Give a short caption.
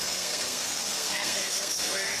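Outdoor background of a steady hiss.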